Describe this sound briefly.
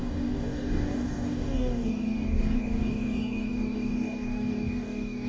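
MAN Lion's City G articulated bus running on its CNG engine with a Voith automatic gearbox, the loud drive-train whine rising and falling in pitch several times as the bus accelerates and shifts.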